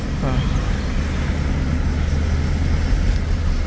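Car engine and road noise heard from inside the cabin while driving, a steady low rumble.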